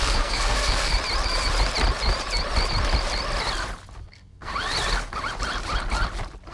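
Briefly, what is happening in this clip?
Small electric 1/18-scale 4WD RC truck driving over grass and dry leaves, heard close up from on board: a high steady motor-and-gear whine over rustling and scraping from the tyres.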